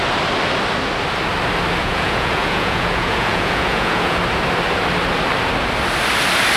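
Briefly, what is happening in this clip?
Rushing water from a tall waterfall and a rocky creek's white-water rapids, a steady dense rush.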